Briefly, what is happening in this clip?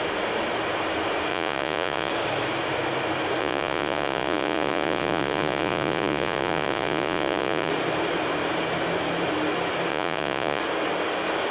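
Steady hiss and hum of background noise with a few faint steady tones, like a fan running.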